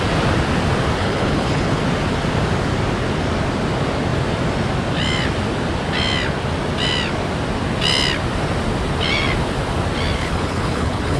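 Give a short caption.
Surf breaking and washing over rocks with a steady rush. Over it a red-billed gull calls again and again.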